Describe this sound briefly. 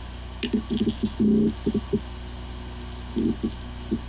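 A hard drive with corrupted disk firmware spinning up.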